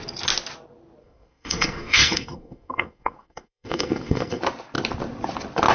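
Short metallic clicks and taps as a steel rod is slid through a ball bearing in a plywood block and an aluminium shaft-support block is fitted onto it, the sharpest click about two seconds in.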